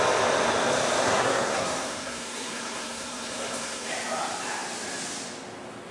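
Compumill 3000 CNC vertical milling machine running a short program with no part in it, a steady whirring of its drives as it moves. The noise is loudest for the first two seconds, then eases off, and drops again near the end.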